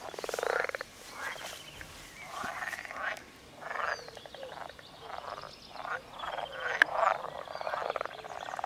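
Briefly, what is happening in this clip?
Chorus of many frogs croaking at a pond: overlapping bouts of rapid, rattling croaks follow one another without a break.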